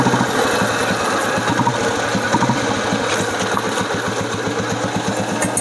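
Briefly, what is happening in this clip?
A Royal Enfield Bullet's single-cylinder engine running with its even thumping beat.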